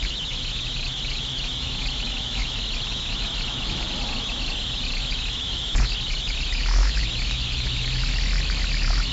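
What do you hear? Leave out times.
Steady cabin noise inside a stopped car: a low engine hum under an even hiss.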